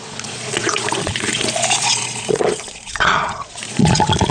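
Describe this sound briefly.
A person drinking cola from a Pepsi can in repeated gulps and swallows, the liquid sloshing in the can.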